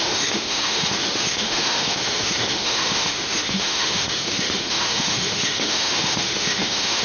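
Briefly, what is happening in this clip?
Automated printing machine running in a robot cell, with steady pneumatic hissing and rapid, continuous clicking and clatter.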